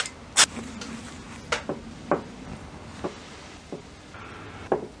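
Cleaned engine valves from a Classic Mini cylinder head being stood upright one after another on a paper-covered workbench: light, separate metal taps, about six of them, the first two loudest.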